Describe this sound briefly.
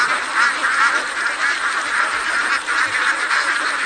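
A large flock of domestic ducks quacking all together in a dense, continuous chorus.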